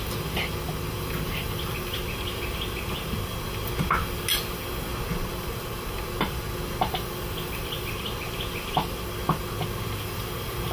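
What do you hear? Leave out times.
A knife slicing through a cooked chicken breast, the blade tapping and clicking against a ridged wooden cutting board at irregular moments.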